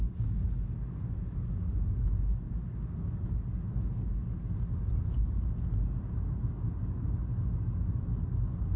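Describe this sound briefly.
Steady low rumble of a car driving, road and engine noise heard inside the cabin, with a few faint clicks.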